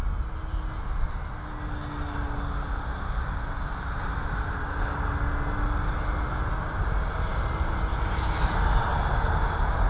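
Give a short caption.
Electric RC plane (Parkzone P-51D) flying at a distance: its brushless motor and propeller give a faint, wavering buzz that comes and goes as it passes. Under it run a steady high-pitched hum and a low rumble on the microphone.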